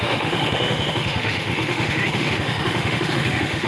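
Motorcycle engine idling steadily, a fast even putter.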